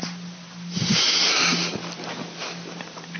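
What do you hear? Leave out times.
Yorkshire terrier snuffling and moving close to the microphone.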